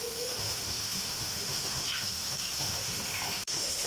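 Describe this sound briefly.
Eggs sizzling in hot oil in a non-stick wok as a slotted spatula stirs and breaks them up. The sizzle is a steady high hiss, with light scrapes and taps of the spatula against the pan scattered through it.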